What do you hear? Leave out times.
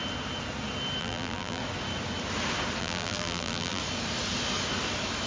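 A steady low mechanical drone, like an idling engine, with a thin high steady tone over it. A few short bursts of hiss come through.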